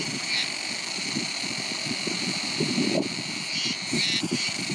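Wind gusting and buffeting the microphone in irregular low rumbles. Over it run a steady high whine and a few short, high trilled chirps.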